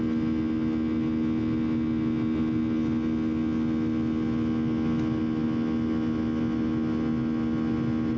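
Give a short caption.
Cabin drone of a Boeing 737-800 climbing out after takeoff, from its CFM56-7 turbofan engines: a steady hum with two strong low tones over a constant rush of air noise.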